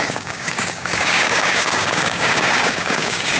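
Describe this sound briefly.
Thin nylon fabric of a foldable packable backpack rustling and crinkling as it is pulled out of its folded pouch and opened out by hand, an irregular run of rustles and small scrapes.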